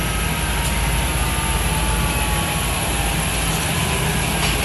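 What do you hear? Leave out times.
Heavy trucks' diesel engines running as they drive slowly off the ferry and across the yard: a deep, steady engine hum with faint rising and falling whines as the trucks pull away.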